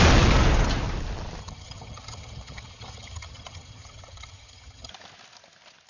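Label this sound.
explosion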